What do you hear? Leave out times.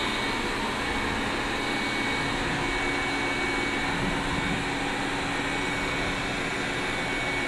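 Tacklife S10 Pro robot vacuum running on a hard floor in mopping mode: a steady whir from its suction fan with a thin, high, constant whine.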